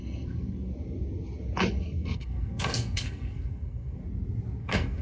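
Spinal joints popping under a massage therapist's bare feet as she stands on a client's back: six sharp cracks, a pair just after the start, one about one and a half seconds in, another pair a second later, and one near the end, over a low steady hum.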